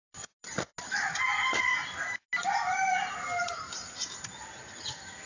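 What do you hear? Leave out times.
A rooster crowing faintly.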